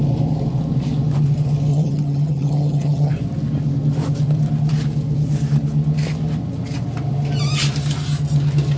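Car engine idling steadily with a low, even hum, and a brief rustling noise about seven and a half seconds in.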